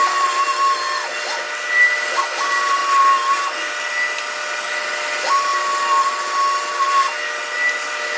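Pegas scroll band saw running while a thin plywood cutout is fed into its narrow blade. A high whine comes in four times, for a second or two each, as the blade cuts.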